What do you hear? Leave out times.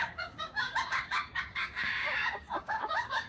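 A man screaming in high-pitched, rapid, broken cries.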